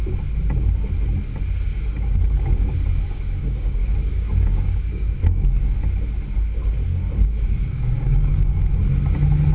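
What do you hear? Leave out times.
Outboard motor driving a small fishing boat under way, a steady low rough rumble with water rushing past.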